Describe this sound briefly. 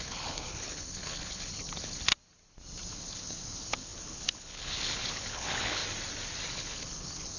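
Leaves rustling and brushing against the microphone over a steady outdoor hiss, with a few sharp clicks.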